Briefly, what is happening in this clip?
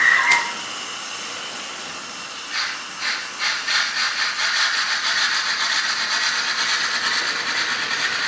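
Märklin H0 model trains running on the layout track: a steady metallic rattle of small wheels over the rails.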